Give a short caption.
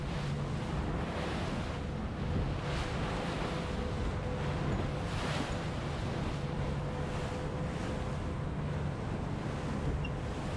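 Deck boat under way through choppy waves: a steady engine hum under wind rushing over the microphone.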